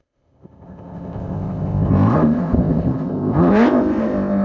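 Car engine revving. It fades in and blips up in pitch twice; the second rev climbs higher and is the loudest, then the revs ease slowly back down.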